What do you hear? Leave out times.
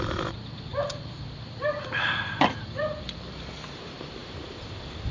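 A person eating and drinking: sips from a stainless steel mug and small mouth sounds, with a couple of sharp clinks of a spoon against a metal bowl.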